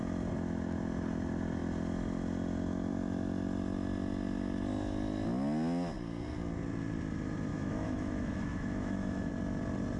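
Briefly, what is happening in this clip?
2020 Honda CRF250R's single-cylinder four-stroke engine running under steady throttle while riding.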